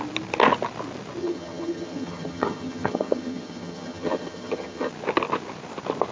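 Clear plastic blister packaging handled and pried open by hand: scattered clicks and crackles of stiff plastic, the loudest just under half a second in and a quick cluster near the end.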